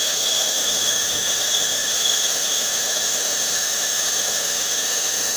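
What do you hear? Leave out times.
Sink faucet running steadily, its stream pouring over hair and splashing into the basin.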